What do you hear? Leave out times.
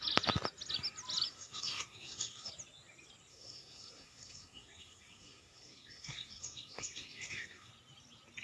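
Birds chirping on and off over faint outdoor ambience.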